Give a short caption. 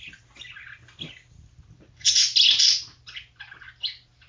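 Budgerigars chirping.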